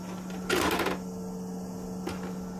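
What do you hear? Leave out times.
VHS video recorder clicking and clunking as a cassette is handled and its buttons are pressed.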